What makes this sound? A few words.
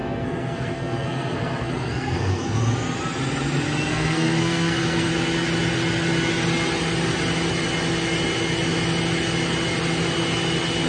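machine spindle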